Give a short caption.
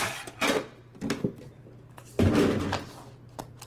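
A sealed trading-card box being unwrapped and opened by hand: plastic wrap tearing and crinkling, cardboard and a metal tin being handled, and a small blade cutting at the pack, heard as a string of short rustling bursts and clicks.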